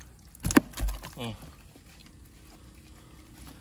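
Wet fish being shifted by hand in a plastic tub: one sharp slap-like knock a little under a second in, then a brief dull thump, and little else.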